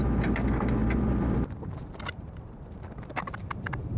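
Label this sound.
excavator engine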